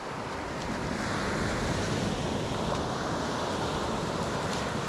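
Ocean surf breaking and washing up the beach: a steady rush that swells about a second in.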